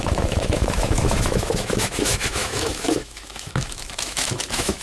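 Parcel packaging being torn open and crinkled by hand: a dense crackling rustle for about three seconds, then a few scattered crinkles and one sharp click.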